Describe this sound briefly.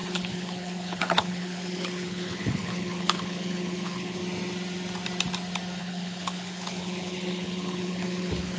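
Scattered small clicks and taps of plastic vacuum-cleaner housing parts and wire connectors being handled and fitted, over a steady low hum.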